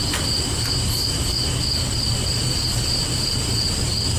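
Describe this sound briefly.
Crickets chirping faintly in a steady, evenly pulsing high-pitched trill.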